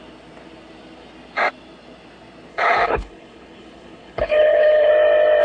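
Radio scanner squawking over the steady rumble of a passing freight train of autorack cars: two short bursts of static, then a loud steady buzzing tone for about a second and a half that cuts off suddenly.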